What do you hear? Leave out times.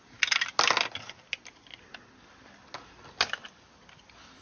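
Plastic parts of a Raspberry Pi case being handled and clipped together: scattered sharp clicks and small plastic knocks and rattles, in irregular clusters.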